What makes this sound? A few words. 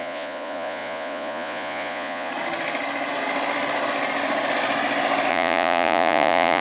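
tractor engine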